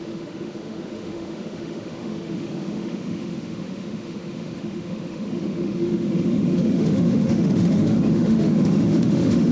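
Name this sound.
jet engine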